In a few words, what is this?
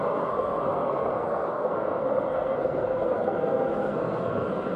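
model locomotive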